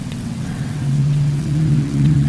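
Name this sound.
voice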